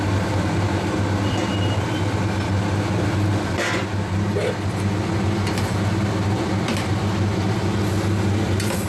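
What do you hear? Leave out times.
A metal spoon clinking and scraping against a steel pan as fox nuts (makhana) are stirred into a simmering gravy, with a few sharper knocks. Under it runs a steady low hum.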